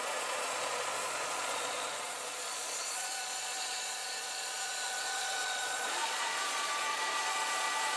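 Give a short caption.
Milling machine cutter taking a light skimming cut across a sheet of Garolite LE phenolic laminate: a steady rasping hiss of the cutter through the fibrous material.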